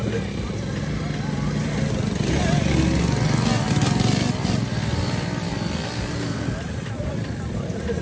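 Several small motorcycle engines running together, growing louder in the middle as the bikes come close.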